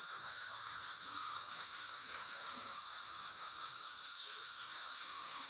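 Steady high-pitched hiss with a fainter, lower buzzing band beneath it, unchanging throughout.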